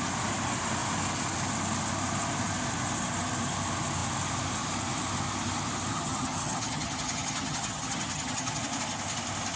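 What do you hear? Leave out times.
Compact tracked rice combine harvester running steadily under load as it cuts and threshes standing rice: its engine and threshing mechanism make an even, unbroken mechanical noise.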